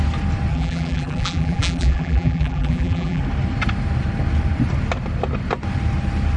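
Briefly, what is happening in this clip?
Steady low rumble of an airliner cabin with a faint steady whine above it, broken by several short clicks and rustles as a backpack is unzipped and its contents handled.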